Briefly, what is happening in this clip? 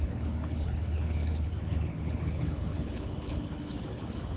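BMW M4's twin-turbo straight-six idling steadily with a low, even hum.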